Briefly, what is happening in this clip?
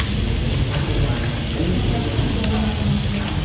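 Meat and squid sizzling on a tabletop grill pan, a steady hiss, with scattered light clicks of tongs and chopsticks against the pan.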